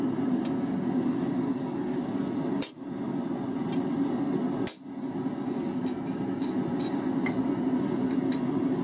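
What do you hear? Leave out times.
Hammer blows on a handled top fuller, driving it into steel on an anvil to fuller a forged feather. The blows come in a dense, almost unbroken run.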